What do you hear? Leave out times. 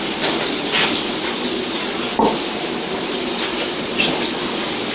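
Vegetable skewers and a flatbread frying in hot oil in a pan, a steady sizzle.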